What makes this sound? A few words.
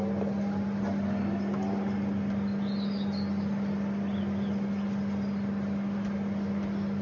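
hum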